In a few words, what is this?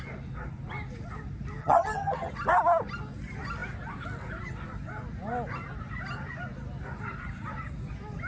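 dog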